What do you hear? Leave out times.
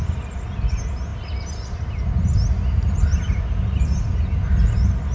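Wind buffeting the microphone in a low rumble that swells and eases, with many faint, short, high chirps throughout.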